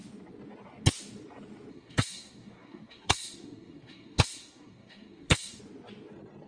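Pico (picosecond) laser firing single pulses onto black laser test film: six sharp snaps about one a second, each pulse burning a round tan spot into the film. A steady low hum runs underneath.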